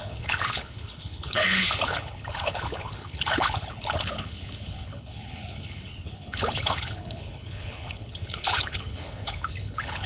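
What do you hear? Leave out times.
Hands splashing and sloshing in shallow muddy water while groping for fish, in short scattered splashes.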